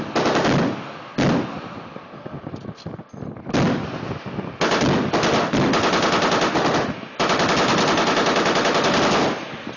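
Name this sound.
machine gun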